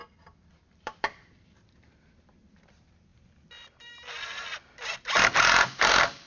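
Small cordless driver tightening the hose clamp on a silicone turbo charge tube: a few light handling clicks, then a motor whine about three and a half seconds in, followed by loud bursts of running as the clamp is drawn tight.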